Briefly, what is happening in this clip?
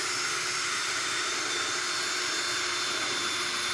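DeWalt 20V cordless drill running without a break at one steady pitch, its spinning bit pressed into a dog's coat as a massager.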